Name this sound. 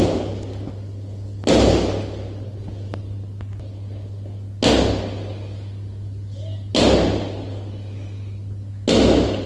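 impacts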